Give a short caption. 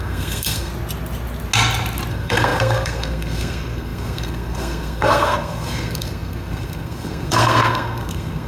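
Metal spoon clanking against aluminium cooking pots while chicken masala is scooped from one pot and spread over biryani rice in the other. There are four sharp clanks, each ringing briefly, over a steady low hum.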